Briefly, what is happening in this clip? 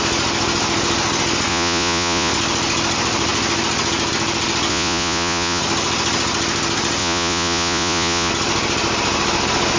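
Engine-driven sawmill machinery running steadily, with a constant hum and a high hiss.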